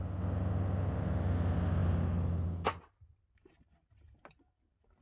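Jeep TJ Wrangler driving on a paved road, its engine running steadily under tyre noise, cut off by one sharp click about two and a half seconds in. Afterwards only a few faint clicks and knocks of gear being handled in the back of the Jeep.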